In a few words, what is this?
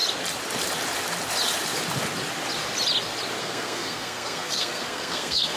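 river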